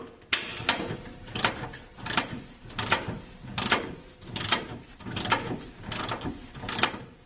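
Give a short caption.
Hand socket ratchet being worked back and forth.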